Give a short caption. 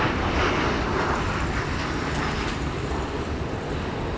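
Airliner engines running.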